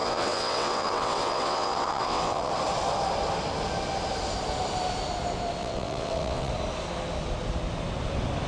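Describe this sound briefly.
Boeing C-40C's twin CFM56-7 turbofans running at taxi power: a steady jet rumble with a thin whine on top.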